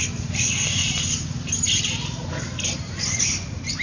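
Long-tailed macaques screaming during a fight: harsh, high-pitched shrieks about once a second.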